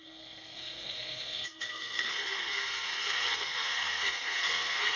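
Micro electric rotary tool running at maximum speed with a 75 mm abrasive cut-off disc, a steady whine. A bit under two seconds in the disc bites into the steel bar and a loud, even grinding hiss of the disc cutting steel takes over.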